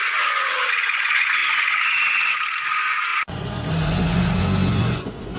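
Plastic toy dump truck rattling, whirring and scraping as it drags through wet sand and mud, a dense hissing clatter. About three seconds in this cuts off abruptly and a low, wavering engine-like drone takes over.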